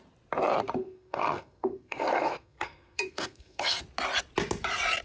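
Metal spoon scraping diced tomato off a wooden cutting board into a steel pot: a quick series of short rasping scrapes, many starting with a sharp click of metal on wood or on the pot rim.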